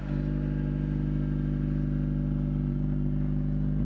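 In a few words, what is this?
car engine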